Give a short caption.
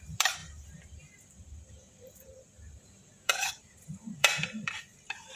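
A metal spoon scraping chicken paste out of a blender jar, with about six short, sharp clicks and knocks of the spoon and jar against each other.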